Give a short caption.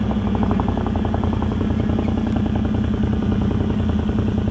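Can-Am quad's V-twin engine running steadily at an even speed, with no revving.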